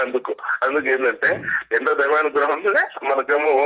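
Speech: a man talking on without pause, in an Indian language the recogniser did not write down.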